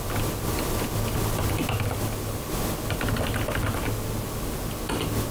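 Typing on a computer keyboard: runs of quick key clicks, then a single louder click about five seconds in, over a low steady hum.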